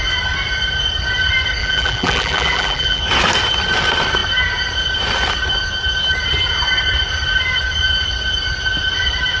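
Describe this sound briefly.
Steady, high-pitched drone of forest insects.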